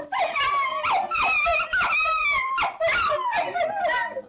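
Two schnauzers and a miniature dachshund howling and yipping together, with several wavering howls overlapping.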